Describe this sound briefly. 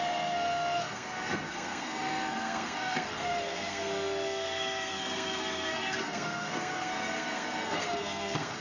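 Automated side-loader recycling truck compacting its load.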